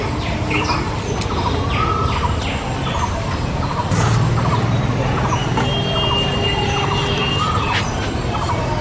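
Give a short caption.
Wild birds chirping.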